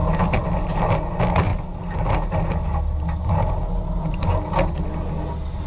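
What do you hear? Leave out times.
Spinning roller coaster car running along its steel track: the wheels rumble steadily, with frequent rattles and knocks from the car and track.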